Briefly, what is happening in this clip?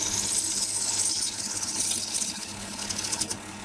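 A scraper cutting a spinning ash bowl blank on a 370 W wood lathe: a steady hissing scrape over the lathe's constant motor hum.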